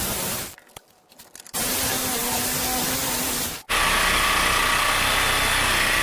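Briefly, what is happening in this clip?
DeWalt angle grinder cutting into the steel of a Chevy Aveo rear axle bushing in three runs.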